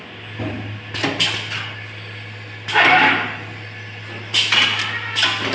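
Automatic lug crimping and ferrule marking machine at work: a steady hum with a series of mechanical clacks and knocks from its moving stations, the loudest about three seconds in.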